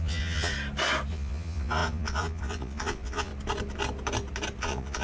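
A hand tool scraping old, crumbling battery adhesive out of a MacBook Pro's case. A longer scrape comes about half a second in, followed by a run of quick short scraping strokes and clicks, several a second.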